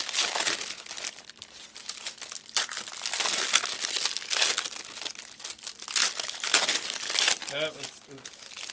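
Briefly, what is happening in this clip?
Panini Select trading-card pack wrappers crinkling and tearing in near-continuous handling as packs are opened, with a few short pauses.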